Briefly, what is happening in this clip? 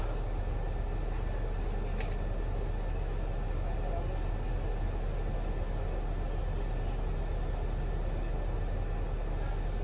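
Alexander Dennis Enviro500 double-decker bus's diesel engine idling at a stop, heard from inside on the upper deck as a steady low rumble.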